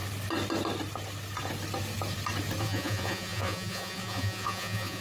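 Prawns in onion-tomato masala sizzling in oil in a non-stick kadai as they are stirred with a wooden spatula. Sharp knocks of the spatula against the pan come throughout, the loudest just under half a second in.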